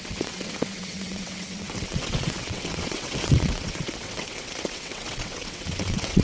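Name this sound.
rain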